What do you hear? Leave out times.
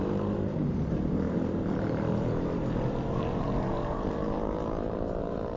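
Yamaha XJ6 inline-four motorcycle engine heard from the rider's seat, pulling steadily under way.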